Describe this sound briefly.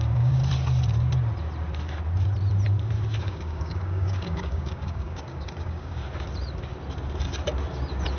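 Mason's trowel scooping cement mortar from a wheelbarrow and spreading it along a footing: soft scraping with a few sharp clicks of the trowel, over a low rumble.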